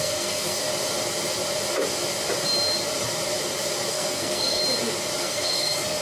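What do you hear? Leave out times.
Dental surgical suction running with a steady hiss and hum.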